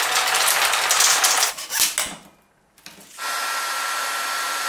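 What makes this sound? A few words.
spray can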